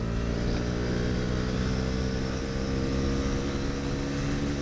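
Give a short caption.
Yamaha R15 V3's single-cylinder engine pulling as the motorcycle accelerates.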